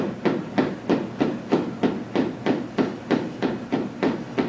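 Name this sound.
toe taps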